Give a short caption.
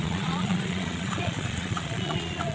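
Busy street traffic: motorcycle engines running close by in a steady low hum, with background voices and scattered light clicks.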